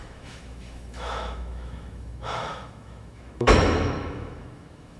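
A door slams shut once, about two-thirds of the way in, a loud sudden thud that rings on briefly in the empty room. Heavy, gasping breaths come before and after it.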